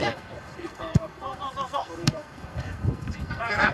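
Soccer players' scattered shouts and calls during play, with sharp thuds of the ball being kicked. The loudest kick comes about a second in.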